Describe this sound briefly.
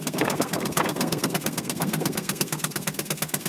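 A 3 hp Atlantic single-cylinder make-and-break marine engine running steadily, firing in a fast, even train of sharp pops.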